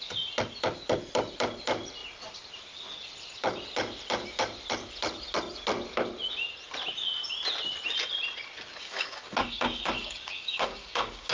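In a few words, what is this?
hammer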